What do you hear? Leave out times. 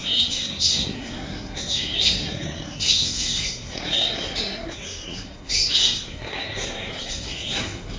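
Parrot chirping with short high chirps and the odd squawk, over scattered sharp clicks and knocks of a red lory's beak working at fruit in a plastic feeding dish.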